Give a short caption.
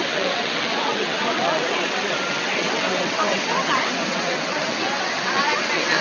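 Trevi Fountain's cascades pouring into the basin with a constant rush of falling water, mixed with the chatter of a crowd of many voices.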